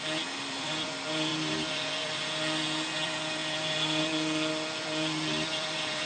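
LowRider CNC router's spindle running and cutting into a wood board: a loud, steady whine with a lower hum whose pitch shifts in steps as the machine moves. It cuts off abruptly near the end.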